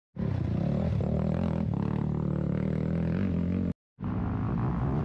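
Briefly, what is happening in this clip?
Racing quad (ATV) engines running hard, their pitch rising and falling as the riders rev and ease off.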